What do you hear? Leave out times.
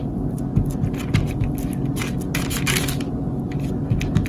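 Hands pressing and rolling balls of grated soap scraps on a sheet of paper.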